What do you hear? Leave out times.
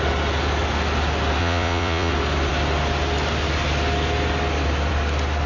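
Diesel engine of a heavily loaded Dongfeng log truck running low and steady as the truck crawls along a dirt track.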